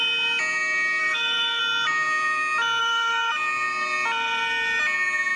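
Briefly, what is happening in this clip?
Two-tone sirens (Martinshorn) of several German fire engines sound together, their alternating high and low notes overlapping out of step, over the rumble of the trucks' engines as they drive past.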